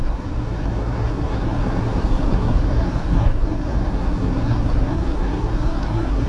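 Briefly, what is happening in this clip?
Steady engine and tyre-on-road drone heard inside a vehicle's cab at motorway speed.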